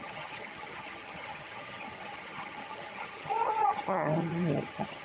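Steady rush of river water. About three seconds in come two short vocal sounds, a rising-and-falling one and then a lower, held one.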